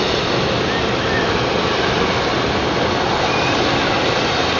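Motor cruiser running at speed past the camera: a steady rush of engine and churning wake, mixed with wind on the microphone.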